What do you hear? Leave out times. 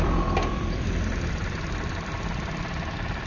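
Mitsubishi Mirage's 1.2-litre three-cylinder engine idling steadily.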